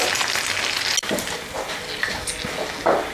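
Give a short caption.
Kitchen cooking sounds.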